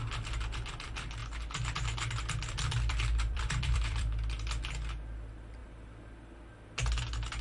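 Typing on a computer keyboard, rapid keystrokes picked up as background noise by a desk USB microphone. The typing stops about five seconds in and resumes about two seconds later, over a low steady hum.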